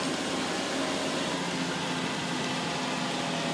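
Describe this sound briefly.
Deutz-Fahr tractor engine running steadily under load, pulling a three-bed potato bed tiller. It grows gradually louder as it draws near, and the noise of the tiller working the soil rises with it.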